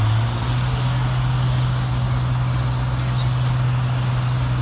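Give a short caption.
Vintage tracked face-shovel excavator's engine running with a steady drone.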